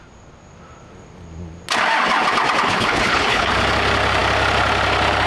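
Turbocharged Cummins diesel engine starting: about one and a half seconds in it suddenly cranks and fires, then settles into a steady idle. This is its first start in the Ramcharger after the engine swap.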